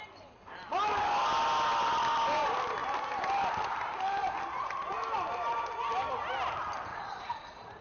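Indoor basketball game sounds: players and spectators shouting and calling, with the ball bouncing and sneakers squeaking on the hardwood floor. The sound jumps up about a second in and is loudest for the next two seconds or so.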